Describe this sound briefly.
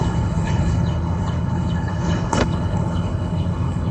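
Home-built electric boat thruster running with a steady low hum. The builder finds its motor too weak to push the boat with much force.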